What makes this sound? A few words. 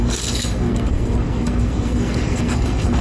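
pull rope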